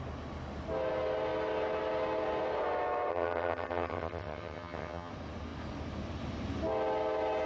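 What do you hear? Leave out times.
Diesel freight locomotive's multi-chime air horn sounding the grade-crossing signal: two long blasts, a short one and a long one.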